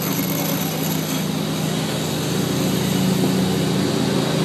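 A motor or engine running steadily with a low hum that slowly grows louder, over a faint even hiss.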